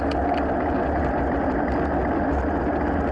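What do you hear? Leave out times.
Steady rush of wind and tyre noise on the microphone of a camera riding on a bicycle over asphalt, with a few faint ticks.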